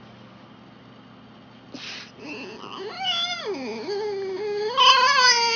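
Red fox giving a long, wavering whine: a short breathy hiss about one and a half seconds in, then a drawn-out call that rises and falls in pitch and grows louder toward the end.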